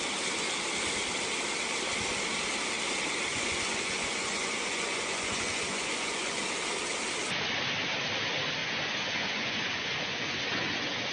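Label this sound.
floodwater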